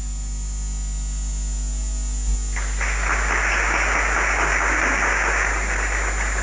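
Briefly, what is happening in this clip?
Steady electrical mains hum from a sound system.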